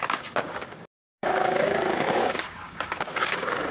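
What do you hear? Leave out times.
Skateboard wheels rolling on concrete, with sharp clacks as the board pops, lands and grinds along concrete ledges, in several short takes broken by abrupt gaps of silence.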